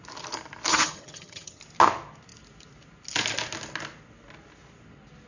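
Plastic brush pens being gathered up and lifted off a paper sheet: a few short clattering, rustling bursts and one sharp click about one and a half seconds in.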